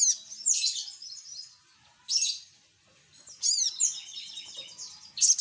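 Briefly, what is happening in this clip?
Olive-backed sunbird (sogok ontong) singing: repeated bursts of high, rapid chirps and short trills with brief gaps between them.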